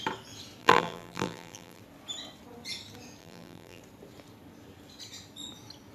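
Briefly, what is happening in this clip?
Newborn cockatiel chick giving short, high, thin peeps while being hand-fed through a thin tube.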